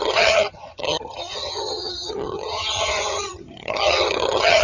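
Domestic pig grunting: a long run of quick grunts, then a shorter, louder, higher call. The pattern comes twice.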